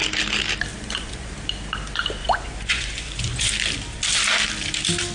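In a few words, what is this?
tofu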